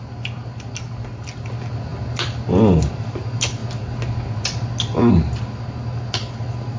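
Wet lip-smacking clicks while eating a sauced smoked rib, with two short "mmm" moans falling in pitch, about three and five seconds in. A steady low hum runs underneath.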